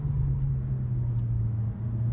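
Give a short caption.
Honda Civic Type R (EP3)'s 2.0-litre four-cylinder i-VTEC engine heard from inside the cabin while being driven hard on track.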